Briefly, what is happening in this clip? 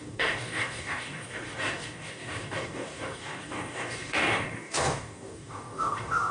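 Chalk tapping and scraping on a blackboard as words are written, with a few sharp knocks.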